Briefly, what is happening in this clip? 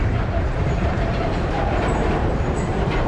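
Steady rush of wind and road noise from riding along a city street in traffic.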